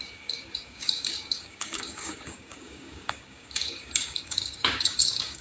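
A small Chorkie's claws clicking and tapping on a hardwood floor as it walks about sniffing, in faint irregular ticks that come thickest about four to five seconds in.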